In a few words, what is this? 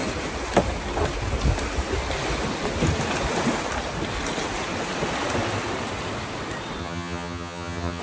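footsteps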